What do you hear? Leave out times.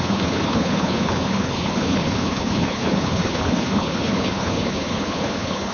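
Small single-cylinder gasoline engine on a homemade bandsaw mill running steadily.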